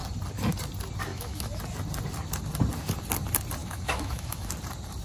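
Rabbits crunching on fresh leafy greens and grass stalks: a quick, irregular run of crisp little bites and chewing clicks.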